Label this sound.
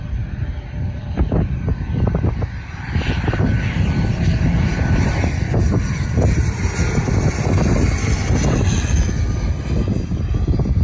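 turboprop airplane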